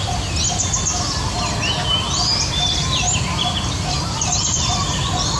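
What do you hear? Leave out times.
Woodland birdsong: many small birds chirping and trilling, over a steady, rapidly pulsing low call and a low rumble.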